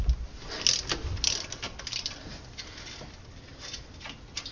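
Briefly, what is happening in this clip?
Socket ratchet clicking in irregular bursts, with light metal clinks, while working at the thermostat housing bolts.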